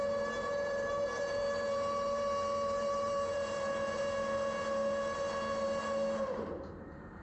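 Lifeboat davit winch whining steadily as the enclosed lifeboat is lowered on its wires, then falling in pitch and stopping about six and a half seconds in as the lowering ends.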